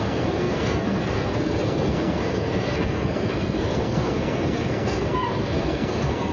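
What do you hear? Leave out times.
Empty railroad tank cars rolling past at steady speed: a continuous rumble of steel wheels on rail, with occasional clacks and a few short, faint wheel squeals.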